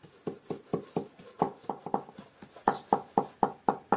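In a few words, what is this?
knife chopping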